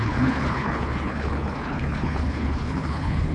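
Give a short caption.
Traffic on a rain-wet city boulevard: car tyres hissing on the wet road.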